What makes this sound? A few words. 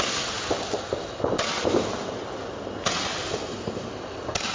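Roman candle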